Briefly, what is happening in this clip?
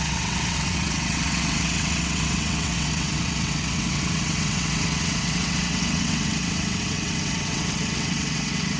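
Plate compactor's small engine running steadily as the vibrating plate is worked over freshly laid interlocking concrete paver blocks, compacting them into place.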